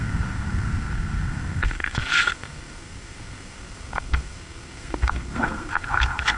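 Underwater recording from a submerged camera rig: scattered sharp clicks and knocks as the rig moves and spins over the rocky bottom. A faint steady hum fades out about one and a half seconds in.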